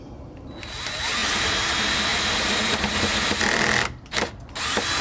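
Cordless drill boring out a stripped screw hole in a wooden fence gate with a large wood bit, enlarging it to take a wooden dowel plug. The drill runs steadily for about three seconds, then stops and starts in short bursts near the end.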